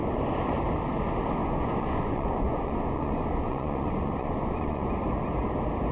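Wind blowing across the microphone, a steady deep hiss with no distinct events.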